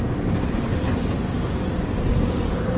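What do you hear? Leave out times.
Diesel engines of crawler excavators running steadily under load, with dump trucks alongside, making a continuous low engine sound.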